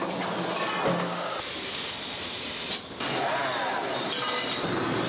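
Aluminium frying-pan factory machinery in quick succession: a steady mechanical hiss and hum from a press and from pan-finishing machines, changing abruptly twice, about one and two and a half seconds in.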